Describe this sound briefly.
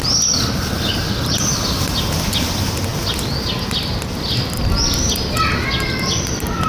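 Small birds chirping outdoors.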